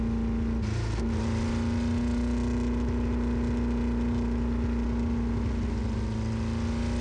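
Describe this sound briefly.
Ford GT40's straight-piped V8 exhaust, loud, pulling at a steady engine speed while driving.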